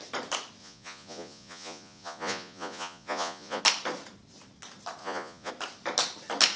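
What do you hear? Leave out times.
Table tennis rally.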